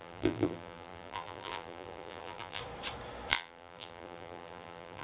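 Light plastic clicks and taps from a small toy quadcopter drone being handled and fitted together, with one sharp, louder click about three and a half seconds in.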